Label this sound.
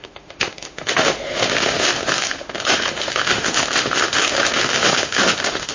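plastic wrapper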